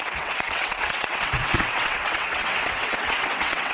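Audience applause: steady, sustained clapping by many hands, rising in just before and holding level throughout.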